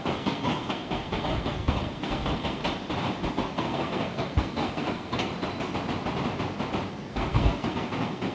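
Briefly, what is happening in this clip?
Steady low background noise in the church, with a few soft knocks and a clink or two of the altar vessels as the chalice is purified after communion.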